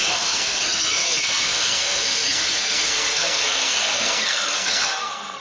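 DeWalt chop saw (sliding miter saw) cutting through wood with its motor running loud, then winding down with a falling whine after about four seconds. Near the end come two sharp knocks, the second loud.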